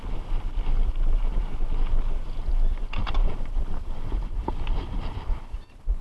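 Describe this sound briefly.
Wind rumble on the microphone and the rattle of a mountain bike riding a dirt trail, with a few sharp clicks.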